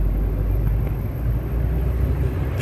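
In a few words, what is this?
ambient noise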